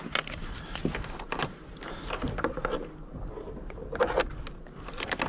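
A hooked dourado thrashing and splashing at the side of a kayak, with scattered short knocks and clicks as it is grabbed with a plastic lip gripper.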